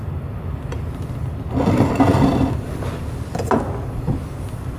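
Soft handling noises as slices of raw fish are arranged by hand on a ceramic platter, over a low steady hum, with a louder rustle about two seconds in and one sharp click a little later.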